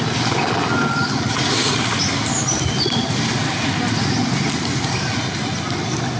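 Steady outdoor background noise with a few short high chirps and a brief tone, broken by two sharp clicks: one about three seconds in and a louder one near the end.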